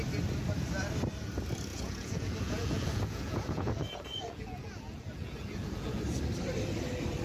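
Vehicle engine and road rumble heard from inside the vehicle, with voices over it; the rumble eases about halfway through.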